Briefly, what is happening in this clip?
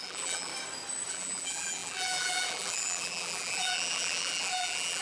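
Covered hopper cars of a sand train rolling past over the rails, the steel wheels squealing in high, shifting tones that come and go over the steady noise of the wheels on the track.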